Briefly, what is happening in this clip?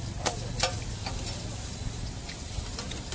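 Parathas frying in ghee on a large flat tawa: a steady sizzle, with the long metal spatula clicking and scraping against the griddle several times, over a low steady rumble.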